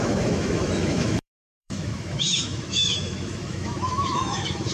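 Steady outdoor background noise that cuts out for half a second at an edit, followed by a few short, high-pitched chirping animal calls and one lower call.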